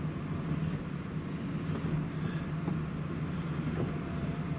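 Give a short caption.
Car driven slowly onto a ferry's vehicle deck, heard from inside the cabin: a steady low engine and tyre hum with a few short knocks from the wheels.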